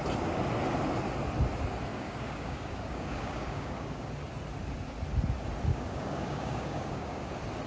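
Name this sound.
wind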